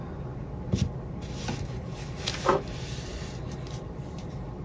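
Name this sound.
nail-art tools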